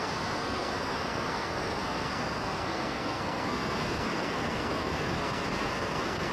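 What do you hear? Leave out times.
The Marsyangdi river's white-water rapids, a steady loud rush of water.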